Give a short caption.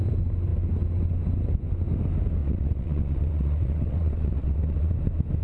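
Motorcycle riding at a steady low speed: the engine runs with a constant low hum under road noise.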